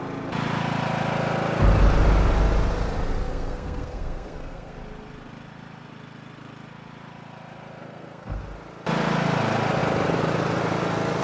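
Riding lawn mower engine running. About one and a half seconds in it rises to a loud low rumble, then fades over several seconds. A short thump follows, and the engine sound cuts back in suddenly and loud about eight and a half seconds in.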